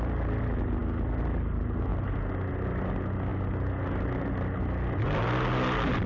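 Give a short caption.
A 2008 Sea-Doo GTI 155 personal watercraft's engine running under throttle, its pitch shifting up and down as the rider works the throttle over choppy water.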